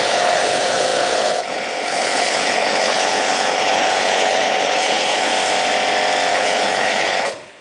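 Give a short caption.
Shakti S3 electric pressure washer running, its pump motor humming steadily over the hiss of the foam cannon spraying shampoo foam.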